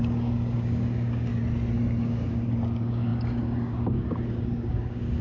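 Steady low hum of a motorboat engine over the wash of water, with two sharp knocks, one at the start and one about four seconds in.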